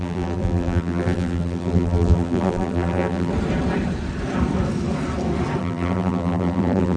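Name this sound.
airplane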